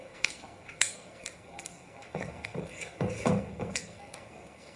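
Close-miked eating by hand from a stainless steel tray: a handful of sharp clicks and scrapes as fingers scoop food against the metal, the loudest about a second in, with chewing and mouth sounds in between.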